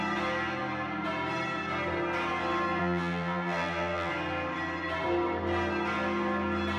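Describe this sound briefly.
A ring of Taylor church bells being rung full-circle in changes, heard from inside the bell chamber. A rapid, even succession of strikes runs over the low, lasting hum of the big bells.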